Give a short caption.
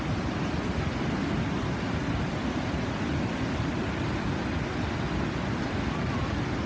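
Large waterfall's steady rush of heavily plunging water, a deep, unbroken roar.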